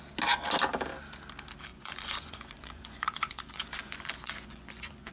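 A Pokémon card booster pack's foil wrapper being torn open and crinkled, the loudest rustle about half a second in, then scattered clicks and rustles as the cards inside are handled.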